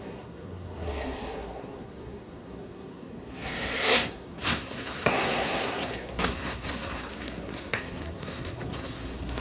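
Clear plastic bag crinkling and rustling as a CD jewel case is handled inside it. The loudest crinkle comes about three and a half seconds in, with a few more over the next couple of seconds and a single sharp click about seven and a half seconds in.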